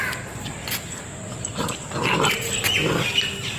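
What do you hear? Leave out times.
Golden retriever puppy giving a few short, separate vocal sounds as it plays on a garden hose, with small clicks and rustles of it scrambling over the hose.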